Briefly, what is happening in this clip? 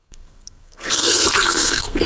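Close-up eating sounds of a person eating noodles: slurping and chewing with wet clicks and crunches.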